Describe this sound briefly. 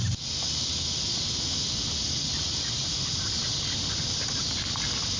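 Outdoor pond ambience.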